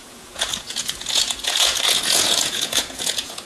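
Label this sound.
card pack wrapper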